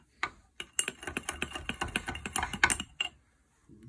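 Metal spoon clicking rapidly against a small glass jar while stirring baking soda into vinegar: a few light ticks, then about two seconds of quick clinks, roughly eight a second, stopping shortly before the end.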